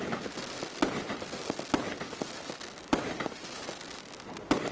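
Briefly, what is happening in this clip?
A 1-inch, 100-shot fireworks cake firing. After a quieter opening with a couple of faint clicks.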